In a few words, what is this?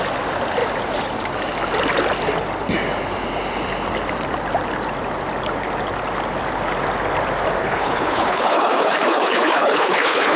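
river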